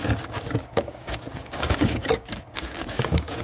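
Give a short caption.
Gauge packaging being opened by hand: irregular crinkling, tearing and rustling of wrapping and box.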